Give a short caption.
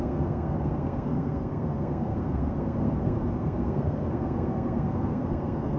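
Steady road and engine noise of a car heard from inside its cabin while cruising.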